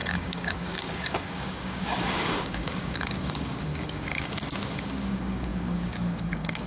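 A cat crunching dry kibble, with irregular sharp crunches from its bites, the loudest a quick pair a little past halfway.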